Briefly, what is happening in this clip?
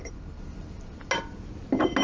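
Small metal parts and tools being handled on a wooden table. There is some light scraping.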